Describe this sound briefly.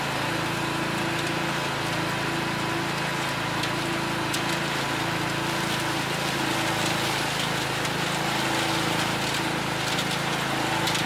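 Cast-iron Kohler K341 16 hp single-cylinder engine of an Allis Chalmers 416 garden tractor running steadily, driving a composter attachment that chops dry leaves fed into its drum, with a few faint ticks over the engine.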